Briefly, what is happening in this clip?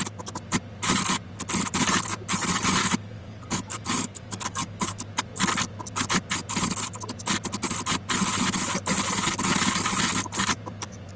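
Mechanical keyboard typing, sped up into a dense, scratchy run of rapid key clicks that breaks off briefly a few times.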